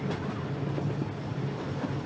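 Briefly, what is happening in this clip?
Open-sided electric streetcar running along the track, heard from aboard: a steady rumble of wheels on rail with a low steady hum and frequent clicks.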